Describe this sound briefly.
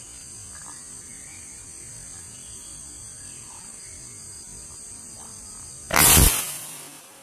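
Two rifle shots.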